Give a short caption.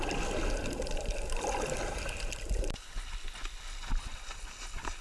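Splashing as an action camera plunges under the sea surface.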